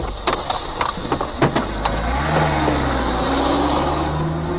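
In-car dashcam audio of a car: a run of sharp knocks and rattles in the first two seconds, then a steady low engine hum with a slightly wavering pitch from a little past the middle.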